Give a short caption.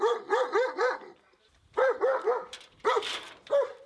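A dog barking.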